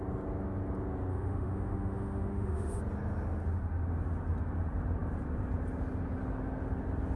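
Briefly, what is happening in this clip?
A 2024 Toyota RAV4 Limited driving on the road: a steady low rumble.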